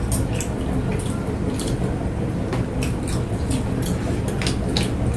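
Eating with the hands: fingers mixing rice and pulling meat on glass plates, giving scattered small clicks and soft squishes over a steady low hum.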